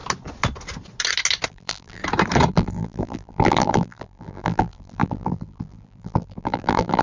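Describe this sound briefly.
Metal clicking and clinking of a Nerrad Tapex basin tap spanner working on the tap connector nuts under a basin as they are tightened.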